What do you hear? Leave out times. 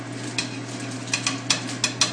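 A metal utensil scraping and clinking against a pan and plate in irregular bursts as cooked eggs are lifted out and served.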